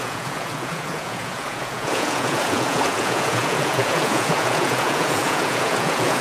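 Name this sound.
stream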